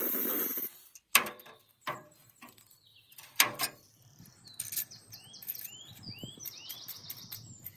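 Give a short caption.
An angle grinder with a cutting disc cuts through a washing machine's perforated stainless-steel drum.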